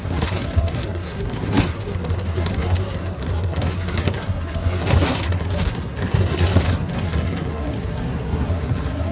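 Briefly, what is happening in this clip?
Engine and road noise of a moving vehicle heard from inside its cab: a steady low rumble.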